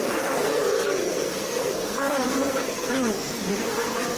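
Blowflies buzzing around a crab carcass, a steady drone that wavers in pitch, with a couple of flies passing close and dropping in pitch near the middle.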